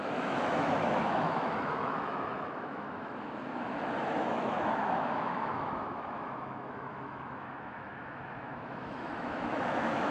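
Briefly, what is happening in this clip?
Road traffic.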